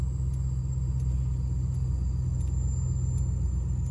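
Chevrolet Caprice Classic's V8 engine idling steadily, heard from inside the cabin as a low rumble, running after months in storage.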